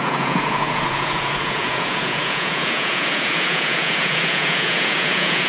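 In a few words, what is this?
model train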